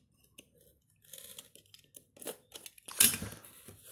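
Snap-off utility knife cutting the tape on a cardboard toy box, with scratchy scrapes and crunches of the cardboard being handled; the loudest crunch comes about three seconds in.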